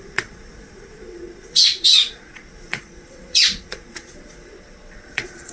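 Four short, harsh, high-pitched bursts, two of them close together, with a few light sharp clicks in between, typical of a drill pen tapping resin drills onto a diamond-painting canvas.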